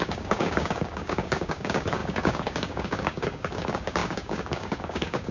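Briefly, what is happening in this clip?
Rain pattering steadily on a clear plastic tent, a dense stream of small drop impacts.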